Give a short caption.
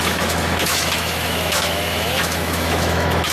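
Frontier WC1105 PTO-driven wood chipper running off a John Deere 2038R compact tractor, with a steady drone. Wood cracks and splinters in bursts as limbs about 3 to 4 inches thick are fed in and chipped, and the drone dips briefly a few times while the machine chews through them.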